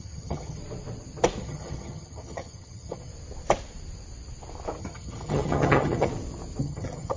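Two sharp knocks about two seconds apart, then a louder rustling crunch a little past the middle, over a steady high-pitched drone.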